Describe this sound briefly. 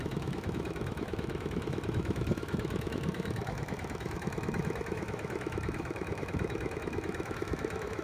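Two-wheel walking tractor's engine running steadily as the tractor travels.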